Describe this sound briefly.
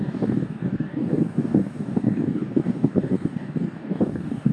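Irregular low rustling and buffeting on the microphone of a handheld phone carried while walking, with scattered small knocks.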